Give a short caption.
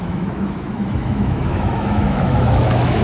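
Loud, steady low rumble of street traffic, picked up by a handheld phone's microphone.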